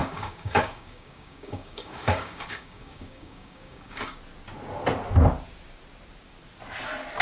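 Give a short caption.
Bedding rustling and being tucked in while a bed is made, with scattered short knocks and bumps.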